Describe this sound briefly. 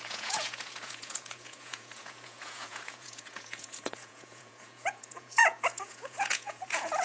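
Six-week-old Maltipoo puppies playing, giving short high yips and whines in a few bursts, over the rustle and crinkle of the newspaper lining the pen.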